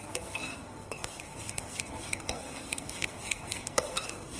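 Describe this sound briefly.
A fork beating a gritty mix of sugar and olive oil in a glass bowl: faint, quick, irregular clinks and scrapes of metal on glass.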